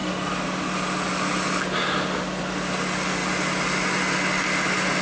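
A long draw on a box-mod e-cigarette: a steady airy hiss of air pulled through the firing atomizer, with a brief click about two seconds in, over a constant low hum.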